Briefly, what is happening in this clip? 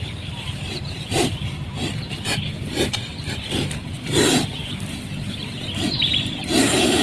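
A stick prodding inside a wire-mesh snake trap: soft scattered clicks and scrapes.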